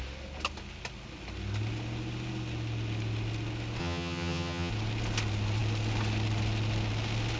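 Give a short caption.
Vehicle driving on a wet road, heard from inside the cabin: a low engine drone that comes and goes in long stretches over a steady hiss of tyres on wet pavement.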